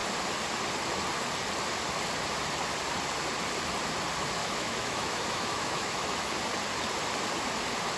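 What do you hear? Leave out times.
Shallow rocky stream running over stones and small cascades: a steady, even rush of water.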